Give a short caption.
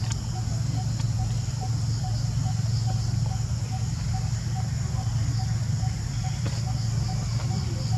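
Outdoor ambience of steady high-pitched insect buzzing over a low steady hum, with a faint chirp repeating evenly and a few soft clicks.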